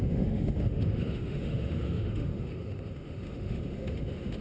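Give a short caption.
Wind buffeting the GoPro's microphone during flight under an open parachute canopy.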